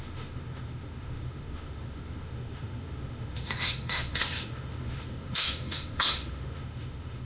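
Glass lid with a metal rim being set onto a stainless steel pot: a few light clicks about three and a half seconds in, then two sharp clinks about a second apart, the pot being covered to cook the biryani on dum. A steady low hum runs underneath.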